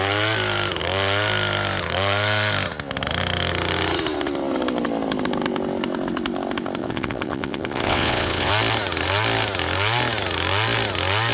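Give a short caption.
Oshima 2PS earth auger's 54 cc two-stroke petrol engine running hard as its 300 mm bit drills into soil, its pitch wavering rapidly up and down.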